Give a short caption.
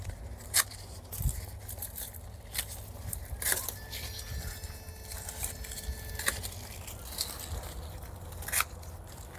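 Several sharp snips of garden scissors at irregular intervals, cutting dry gladiolus stalks, amid rustling and crackling of dry leaves and seed pods being handled. A steady low rumble runs underneath.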